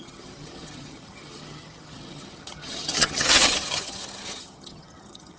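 Wet cast net being hauled aboard an aluminium boat: the chain lead line clinks against the hull while water streams and drips off the mesh, rising to a louder rush of splashing and clatter for about two seconds midway as the net is lifted over the deck.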